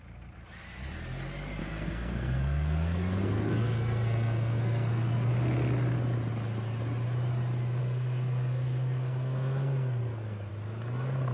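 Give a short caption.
Toyota 4x4 pickup's engine running steadily at low revs.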